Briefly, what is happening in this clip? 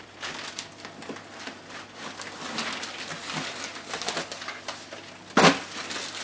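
Clear plastic bags and packing crinkling and rustling as they are handled and pulled out of a cardboard box.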